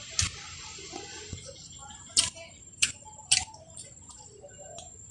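Mouth sounds of someone chewing a mouthful of jengkol and rice: four short, sharp smacks and clicks over faint background hiss, the loudest two about three seconds in.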